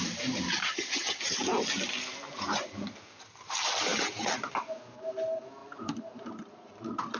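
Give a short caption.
Plastic parcel mailer and bubble wrap being torn open and pulled apart by hand.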